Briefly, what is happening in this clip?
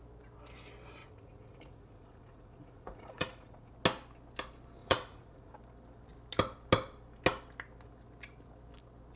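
Metal spoon clinking and scraping against a ceramic bowl of rice and ground turkey while eating.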